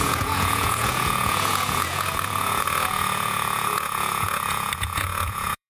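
Racing kart's small engine running at speed, with scattered knocks and rattles; the sound cuts off abruptly near the end.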